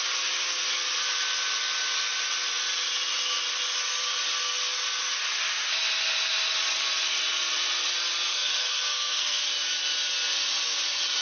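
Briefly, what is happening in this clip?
Power grinder abrading steel rebar, giving a steady grinding hiss with a motor whine.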